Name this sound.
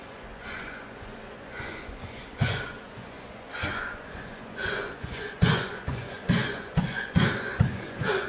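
footsteps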